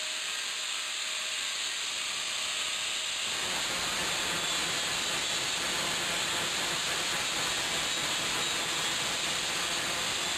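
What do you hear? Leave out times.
Angle grinder grinding the steel frame: a loud, steady hiss of abrasive disc on metal.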